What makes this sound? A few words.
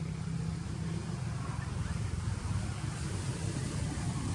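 engine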